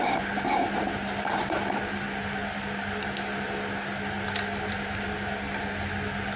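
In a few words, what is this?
screwdriver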